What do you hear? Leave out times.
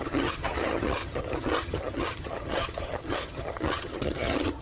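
Close-miked chewing and crunching of a mouthful of dry black seeds, mixed with a scoop scraping through the heaped seeds in a metal tray: a dense, continuous run of small crackles and scrapes.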